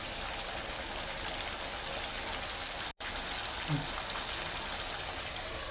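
Boiled chickpeas frying with spices in oil and water in a non-stick pan: a steady sizzle as the water cooks off, cutting out briefly just before halfway. Near the end, a few sharp knocks as a glass lid is set on the pan.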